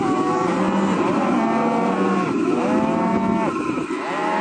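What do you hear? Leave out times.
Calves bawling again and again, many calls overlapping, as they are roped and held down for branding.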